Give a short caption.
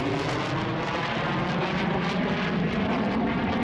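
Jet noise from an F-15 fighter's two turbofan engines during a display turn overhead: a loud, steady rushing sound with a slowly sweeping, wavering tone.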